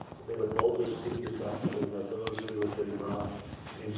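A man's voice, faint and indistinct, leading a prayer, with a few light clicks.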